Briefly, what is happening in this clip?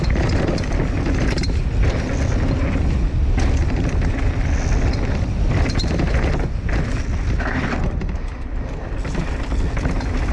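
Mountain bike ridden fast down a packed-dirt trail: a steady rush of wind and tyre noise, heaviest in the low end, with scattered clicks and rattles from the bike over bumps.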